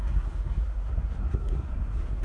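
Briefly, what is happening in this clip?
Cabin noise of a 1962 Cadillac driving with its windows up: a steady low rumble from the 390 V8 and the tyres.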